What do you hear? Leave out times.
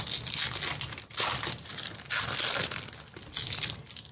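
Foil trading-card pack wrappers being torn open and crinkled in the hands, in a string of short crackling bursts with brief pauses between them.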